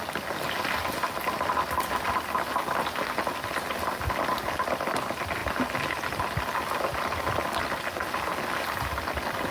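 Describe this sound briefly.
Chicken wings deep-frying in hot oil in a pan: a steady, dense sizzle and crackle of bubbling oil.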